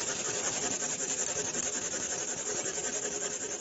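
A faint, steady scratching sound with a fast, even flutter.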